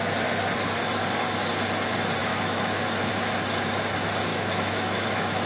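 A steady, unchanging mechanical hum with a hiss, like a motor or fan running.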